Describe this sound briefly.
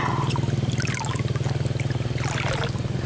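A small engine running steadily at an even, low-pitched hum, with fast regular pulsing.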